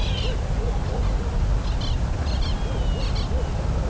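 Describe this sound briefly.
Birds calling: short, low arched notes repeated irregularly throughout, with a few thin, higher chirps, over a low steady rumble.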